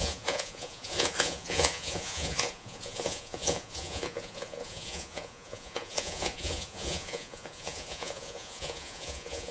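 An orange half twisted and pressed by hand on a red plastic manual citrus juicer: a run of irregular small clicks and scrapes.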